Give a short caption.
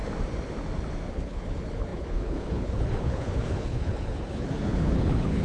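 Ocean surf breaking and washing up the sand, with strong wind buffeting the microphone.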